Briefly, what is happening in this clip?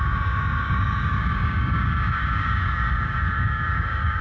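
Homemade aeolian harp, fishing-line strings on a plastic water pipe, sounding in the wind: several high held tones drifting together.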